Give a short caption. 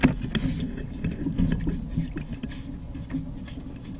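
Underwater ambience.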